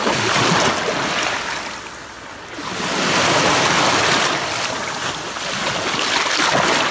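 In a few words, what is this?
ocean waves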